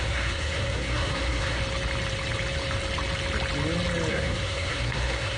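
Pool fountain jet splashing steadily into the pool water, with a faint steady hum underneath. A short rising-and-falling call sounds briefly about three and a half seconds in.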